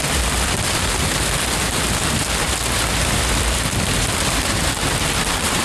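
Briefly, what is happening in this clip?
Steady rain falling on wet paving and puddles: an even hiss with scattered sharp drop ticks.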